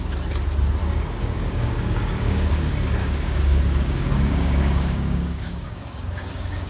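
Low engine sound of a motor vehicle, growing louder through the middle and fading away about six seconds in.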